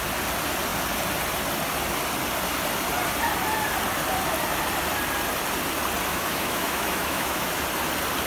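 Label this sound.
rooster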